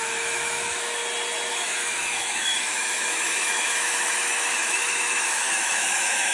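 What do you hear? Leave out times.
A Revlon handheld hair dryer, used without its nozzle attachment, switches on and runs steadily.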